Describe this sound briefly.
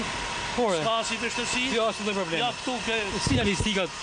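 Several men talking over one another, with a car engine running underneath.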